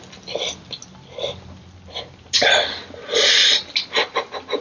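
Close-up eating sounds of a person on very spicy instant noodles: faint wet mouth clicks, then two short hissing slurps or breaths, about halfway through and again a second later.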